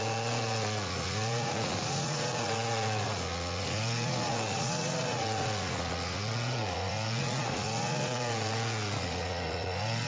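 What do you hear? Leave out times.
Stihl FS 460 brushcutter's two-stroke engine running at high speed, spinning a trimmer-line head through tall, rain-soaked grass.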